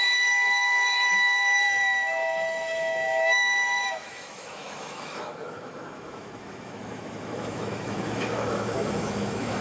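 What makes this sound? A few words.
steam locomotive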